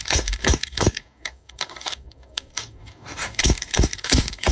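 CO2-powered airsoft pistol firing in quick succession, about three sharp shots a second: four shots, a pause of about two and a half seconds with a few faint clicks, then four more shots near the end.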